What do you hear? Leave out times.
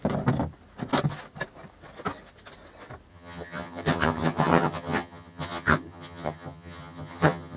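Handling noise as cable ties are threaded through a polycarbonate wheel disc and the bicycle spokes and pulled tight: irregular clicks, short ratcheting runs and rustles of the stiff plastic sheet, in scattered bursts with a few sharper clicks.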